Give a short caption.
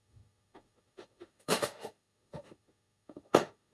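Paper wrapping being unwrapped by hand from a mug, rustling and crinkling in irregular bursts.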